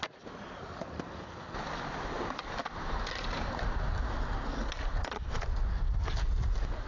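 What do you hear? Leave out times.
Skateboard urethane wheels rolling on concrete, broken by repeated sharp clacks of the tail popping and the board landing as kickflips are tried on banks and ledges.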